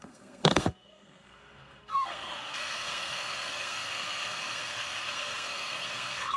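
A sharp knock about half a second in, then a sink tap is opened and water runs steadily for about four and a half seconds before it is shut off, with a brief squeal as the flow starts and again as it stops.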